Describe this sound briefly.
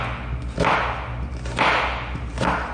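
Kitchen knife making vertical cuts into a halved onion on a plastic cutting board, dicing it with cuts that stop short of the root.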